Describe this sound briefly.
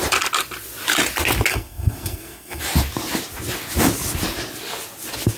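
Light handling noises: scattered clicks, taps and rustles as a phone is carried about and a small white bowl is picked up.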